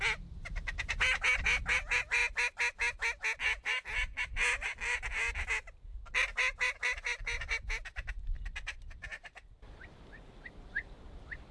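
A hunter's duck call blown in a long, fast string of short quacking notes. It breaks off briefly near six seconds, then resumes and thins out about ten seconds in. A few faint short chirps follow near the end.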